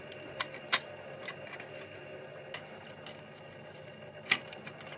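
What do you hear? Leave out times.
Scattered sharp clicks and taps of a rusty diecast model car being taken apart by hand: small tools and the plastic interior knocking against the metal body. The clicks come one at a time.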